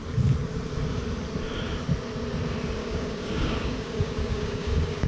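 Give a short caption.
Honeybees buzzing steadily as a low, even hum over an opened hive.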